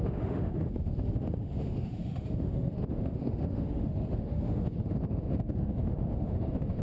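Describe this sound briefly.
Wind buffeting the action camera's microphone in the airflow of a paraglider in flight.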